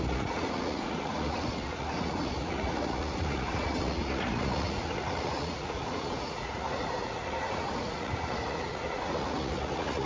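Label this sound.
freight train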